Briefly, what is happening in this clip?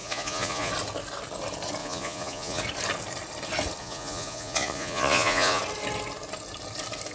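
A spoon stirring chicken pieces through hot oil and tomato in an earthenware pot.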